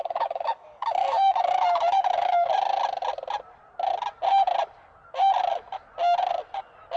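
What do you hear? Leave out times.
Sandhill cranes calling.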